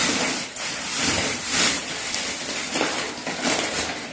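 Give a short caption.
Thin plastic bags and packets crinkling and rustling as they are handled and opened, in irregular crackles.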